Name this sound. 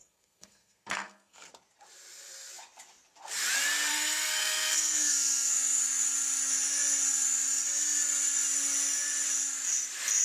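rotary tool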